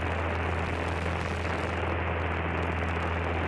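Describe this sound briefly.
Cessna 152's four-cylinder Lycoming engine and propeller running steadily in flight, heard inside the small cockpit: a constant drone with a strong low hum and even noise, holding the same pitch and level throughout.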